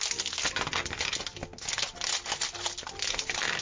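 Shiny orange foil blind-bag wrapper crinkling as it is pulled and worked open by hand: a dense run of quick crackles.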